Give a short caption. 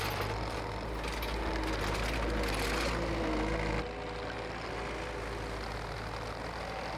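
Compact track loader's diesel engine running and revving up and down as it pushes snow with its bucket.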